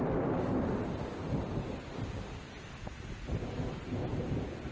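Thunder rumbling loudly through a phone microphone, strongest in the first two seconds, dying down, then swelling again in a second roll about three and a half seconds in.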